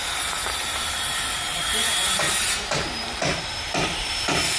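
Hammer blows on a timber roof frame, driving nails. They begin about halfway through as sharp, evenly spaced knocks, roughly two a second, with only a steady hiss before them.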